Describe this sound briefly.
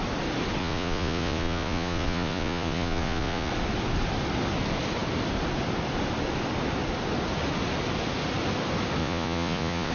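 Fast river water rushing at a dam: a steady, even rush with no breaks.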